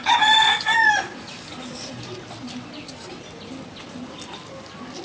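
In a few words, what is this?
rooster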